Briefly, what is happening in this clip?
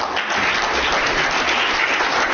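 Audience applauding, a dense steady clapping of many hands.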